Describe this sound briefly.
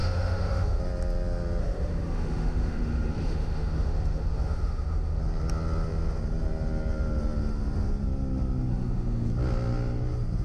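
150 cc single-cylinder sport motorcycle engine heard from onboard at speed, its note falling and climbing again with throttle and gear changes.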